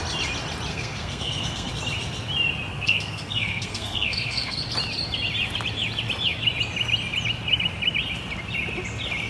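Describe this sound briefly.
Wild birds chirping and trilling on and off over a steady low outdoor background rumble.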